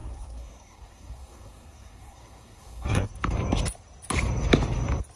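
Tennis rally on a hard court: after a quiet start, from about three seconds in, a run of sharp hits and scuffing footsteps as the players move and strike the ball.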